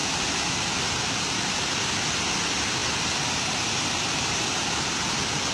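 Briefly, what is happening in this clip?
Flood release rushing down a concrete dam spillway with all eight floodgates open: a steady, loud rush of falling water.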